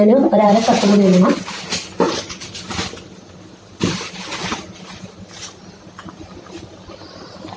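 A person speaks briefly at the start. Then come faint rustling and scraping sounds, with one sharper knock about three and a half seconds in.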